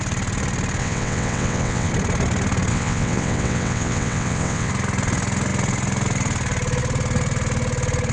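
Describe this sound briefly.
Pump boat's outboard-style engine running steadily at cruising speed, with water rushing past the hull.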